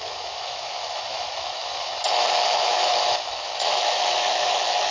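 Static hissing from a handheld radio receiver's speaker, tuned to 400 MHz AM. About two seconds in a sharp click comes and the noise jumps louder with a steady hum-like tone in it. It drops back briefly, then jumps up again with another click near four seconds. This is RF noise being picked up on 400 MHz as a metal rod touches a steel file.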